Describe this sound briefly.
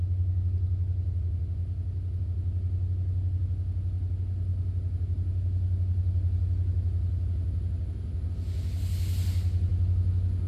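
Diesel locomotives of a coal train idling out of sight, a steady low rumble.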